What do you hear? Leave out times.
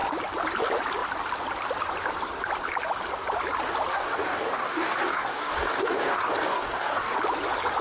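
A crab's mouthparts chewing a pomegranate aril: a steady wet crackle of fine clicks.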